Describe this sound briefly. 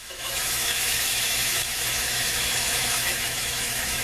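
Bacon sizzling in hot fat in a frying pan.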